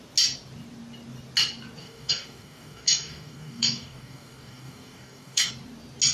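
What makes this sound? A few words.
knitting needles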